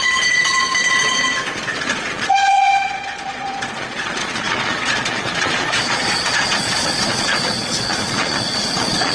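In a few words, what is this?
steam locomotive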